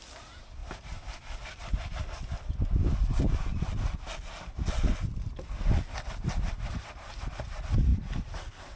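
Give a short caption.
Irregular back-and-forth rubbing and scrubbing with low, dull thumps that come and go.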